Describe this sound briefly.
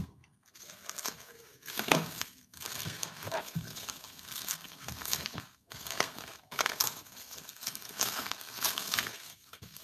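Plastic wrapping crinkling and tearing as it is handled and opened, in irregular rustles with a few louder crackles.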